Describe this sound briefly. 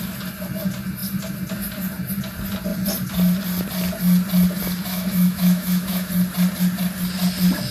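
Prusa i3 MK3 3D printer printing, its stepper motors humming steadily as the print head and bed shuttle back and forth.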